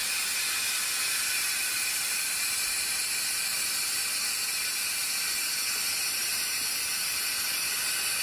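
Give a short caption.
Compressed air from a high-pressure air bottle, filled to about 1500 PSI, hissing steadily through an opened ball valve and vinyl hose into a homemade ripstop-nylon avalanche airbag as it inflates.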